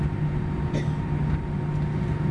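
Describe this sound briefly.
Airbus A319 cabin noise during taxi, heard from a window seat over the wing: the jet engines at low taxi power make a steady drone with a constant hum and a higher whine.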